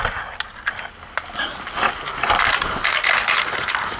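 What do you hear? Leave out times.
Footsteps shuffling and crunching through dry fallen leaves and brush.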